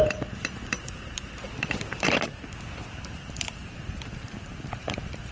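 Firewood crackling in a campfire: scattered sharp pops and snaps, with a louder cluster of crackles about two seconds in.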